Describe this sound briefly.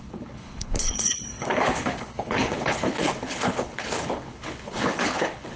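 Paper shopping bag rustling and crinkling in irregular bursts as it is handled and a small pet is slipped into it.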